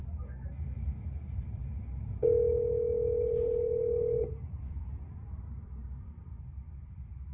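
Telephone ringback tone heard over the phone line: a single steady ring lasting about two seconds, starting about two seconds in, as the call is transferred to another representative. A low hum from the open line runs underneath.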